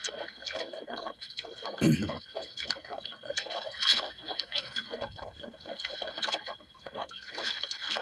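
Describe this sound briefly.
Sea water lapping and splashing against the hull of a small outrigger boat.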